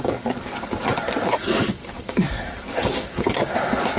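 Handling noise from a handheld camcorder being swung around: irregular knocks and clicks over rustling, with a few louder bumps.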